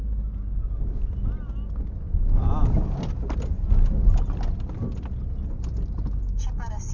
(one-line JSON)
{"title": "Chiajna, Romania - On the ring road with Ion", "date": "2016-05-19 08:30:00", "description": "Given a ride by Ion, he is navigating his van along the patchwork of Bucharest's ring road", "latitude": "44.44", "longitude": "25.97", "altitude": "95", "timezone": "Europe/Bucharest"}